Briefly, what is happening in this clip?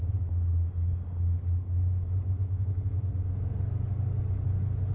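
1980 Volkswagen Rabbit pickup's engine pulling through the gears.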